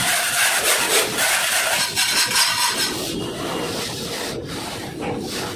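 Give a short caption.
Plastering trowels scraping and rubbing wet cement-sand plaster across a brick wall, a continuous rasping made of many short strokes.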